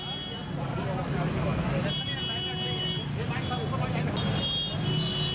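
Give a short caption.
Busy street ambience: several people talking at once over motor traffic.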